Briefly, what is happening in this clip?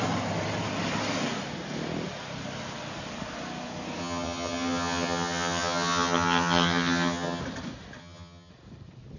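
Chevrolet Silverado Trail Boss pickup's engine revving as the truck spins doughnuts in loose dirt, its tyres throwing up dirt.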